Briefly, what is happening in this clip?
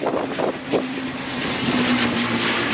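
Piston engines of a formation of propeller aircraft (a four-engined bomber with two single-engined fighters) passing overhead.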